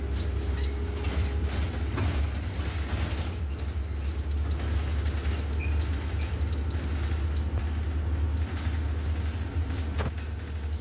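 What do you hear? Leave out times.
Iveco Urbanway city bus heard from inside its passenger cabin while driving. There is a steady low rumble from the drivetrain and the road, with scattered rattles and knocks from the cabin fittings.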